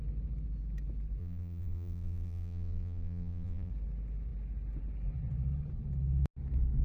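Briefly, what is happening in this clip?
Car driving along city streets, heard from inside the cabin: steady low engine and road noise.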